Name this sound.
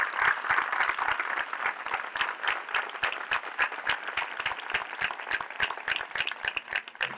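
applause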